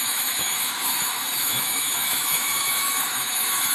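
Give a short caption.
Band sawmill cutting lengthwise through a large meranti log: a steady grinding rasp of the blade in the wood.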